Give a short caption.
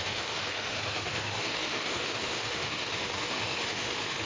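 Pharmaceutical leaflet buckle-plate folding machine running at speed, about 220 metres per minute: a steady mechanical whirr of rollers and paper with a constant low hum.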